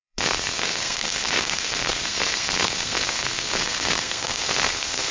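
Steady static hiss with scattered crackles and clicks, starting suddenly about half a second in after silence.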